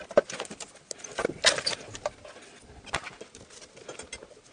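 Irregular metallic clicks and knocks of a wrench with a long extension being handled and worked against the engine's bolts and valve cover.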